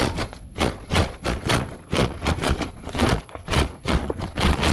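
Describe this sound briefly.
Shredded cheese being sprinkled by hand over a tomato-sauced dish.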